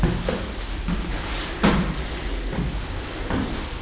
Paris soundwalks in the time of COVID-19 - Friday night walk in Paris, before curfew, in the time of COVID19: Soundwalk
"Friday night walk in Paris, before curfew, in the time of COVID19": Soundwalk
Friday, October 16th 2020: Paris is scarlett zone for COVID-19 pandemic.
One way trip walking from Cité de la Musique Concert Hall (Gerard Grisey concert), to airbnb flat. This evening will start COVID-19 curfew from midnight.
Start at 10:41 p.m. end at 11:42 p.m. duration 01:01:17
As binaural recording is suggested headphones listening.
Path is associated with synchronized GPS track recorded in the (kmz, kml, gpx) files downloadable here:
For same set of recording go to:
France métropolitaine, France